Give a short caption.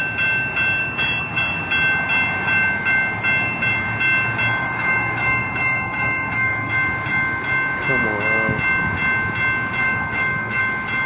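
Railroad crossing warning bell ringing steadily in rapid, evenly repeated strokes: the crossing is activated for an approaching light-rail train.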